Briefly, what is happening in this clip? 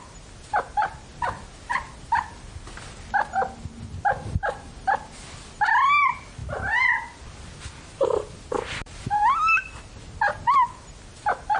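Kittens mewing over and over: many short, high mews with now and then a longer rising cry.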